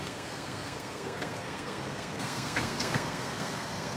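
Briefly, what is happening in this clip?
Steady street traffic noise.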